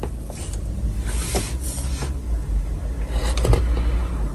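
Light taps and soft scratchy rustles of a handheld scan tool being handled and its touchscreen pressed, over a low steady hum.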